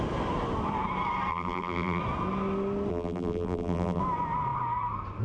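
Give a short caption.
Car engine pulling hard up a winding road, its note climbing and stepping through the gears, under heavy wind and road rush on an outside-mounted microphone.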